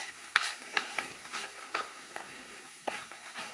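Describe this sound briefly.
Wooden spatula stirring and mashing thick cassava water fufu in a metal pot.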